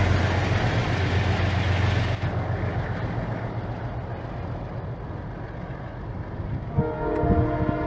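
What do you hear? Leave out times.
Diesel locomotives running at speed: the deep, steady throb of a KiwiRail DX-class diesel with horn blasts, one falling in pitch as it passes.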